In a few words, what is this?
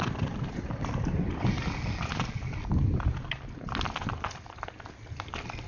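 wind noise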